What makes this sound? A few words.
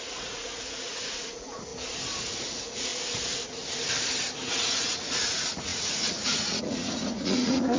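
steam locomotive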